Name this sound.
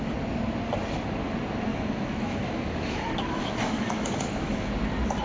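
cloth wiping glass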